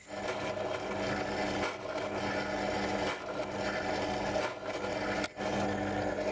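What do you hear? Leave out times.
Power drill boring shallow holes into an MDF panel: two long spells of rough, grinding cutting.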